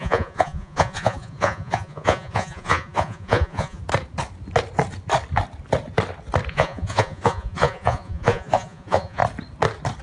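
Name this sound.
horse hooves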